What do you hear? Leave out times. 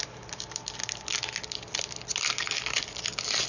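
A Pokémon trading-card booster pack's foil wrapper being crinkled and torn open by hand.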